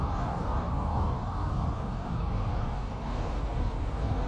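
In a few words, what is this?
wind noise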